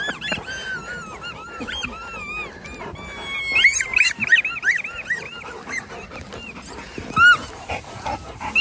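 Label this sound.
dog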